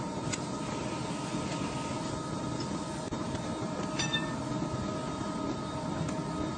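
Steady hum and noise of factory machinery with a few faint steady tones, and a light click or two.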